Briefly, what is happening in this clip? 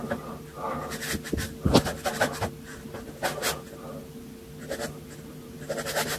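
Ballpoint pen scratching faintly across paper in several bursts of quick, short sketching strokes.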